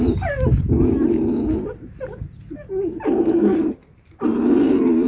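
Arctic wolf pups growling as they feed on a big meaty bone, in long rough rumbles broken twice by short pauses, with a few brief whining squeals between.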